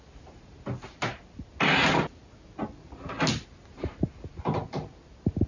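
Cables and plugs being handled on a wooden desk: irregular small clicks and knocks, with a longer scraping rustle about two seconds in, and short clicks near the end as a plug is pushed into a power strip.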